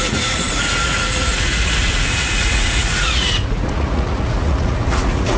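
Small cordless electric screwdriver running steadily for about three and a half seconds, driving a screw through a 3D-printed decorative panel into a heat-set threaded insert, then stopping suddenly. A few clicks come just before it starts and again near the end.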